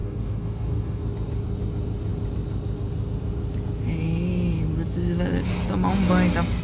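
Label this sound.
water spray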